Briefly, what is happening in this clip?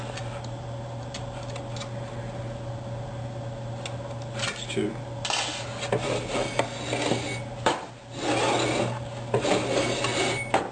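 Hands at work on a 3D printer's Z stage.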